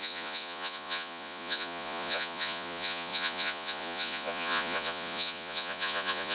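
Diagonal cutters snipping the excess resistor leads off the back of a circuit board: an irregular run of small, sharp clicks, several a second.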